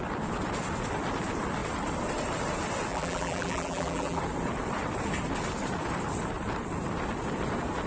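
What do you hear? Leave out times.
Steady rush of wind on the microphone over the running rumble of a moving Indian Railways passenger coach, recorded at an open coach window.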